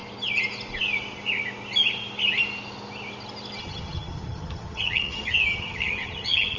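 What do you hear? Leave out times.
A songbird singing repeated short, quick chirping phrases in two bouts, over a steady low hum.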